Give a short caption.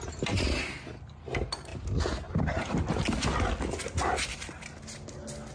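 Irregular knocks and scuffs as a sliding glass patio door is opened and a Great Dane's feet go over the threshold onto the pavers.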